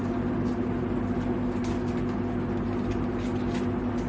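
Steady low electrical hum of a room appliance, holding a few fixed pitches, with a few faint clicks from ice cream wrappers and spoons being handled.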